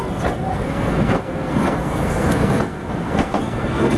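Heritage passenger carriages rolling slowly past, a steady rumble of wheels on rail with a sharp click about once a second as the wheels pass over the rail joints. Faint voices of people on the platform are heard over it.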